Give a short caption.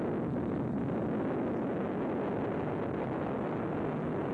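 A Tiger Moth biplane's engine running, together with the rush of wind through the open cockpit, as it lands and rolls out along the runway.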